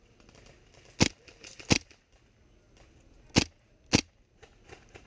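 Four sharp single shots from an airsoft gun, in two pairs: two shots about 0.7 s apart, then two more about 0.55 s apart about a second and a half later.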